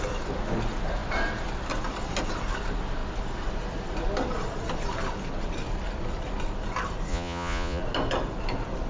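Steel ladle stirring thick cashew gravy in a stainless steel pan, scraping and clinking against the metal now and then, the loudest pair of clinks about seven and a half seconds in. Under it the gravy simmers and sizzles softly on the flame.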